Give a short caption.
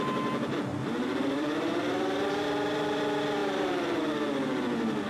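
Live rock band's distorted electric guitar noise with no beat.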